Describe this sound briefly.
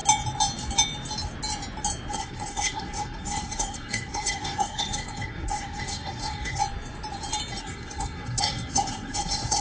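Cowbells on grazing cows clanking unevenly as the animals move their heads, several bells ringing at once.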